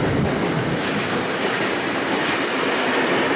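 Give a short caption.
Intermodal freight train's container and tank-container wagons rolling past, a steady, loud rumble.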